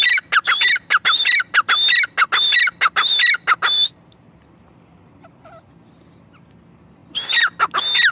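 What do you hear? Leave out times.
Grey francolin calling.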